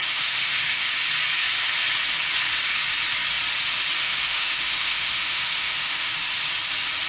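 Duck breast frying in hoisin and plum sauce in a non-stick frying pan: a steady sizzle.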